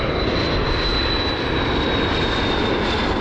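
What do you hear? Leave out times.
McDonnell Douglas MD-80-series airliner on approach, its tail-mounted Pratt & Whitney JT8D turbofans running loud and steady.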